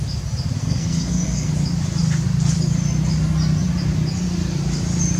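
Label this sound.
insects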